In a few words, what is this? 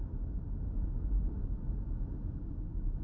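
car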